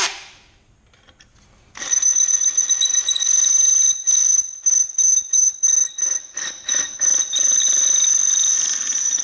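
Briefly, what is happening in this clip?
Cordless drill boring into the aluminium of an ATV clutch side cover, with a steady high motor whine.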